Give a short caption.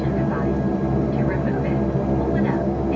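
Saab 340B+ GE CT7-9B turboprop engine and propeller running steadily just outside the cabin window, a deep drone of several steady tones while the aircraft taxis.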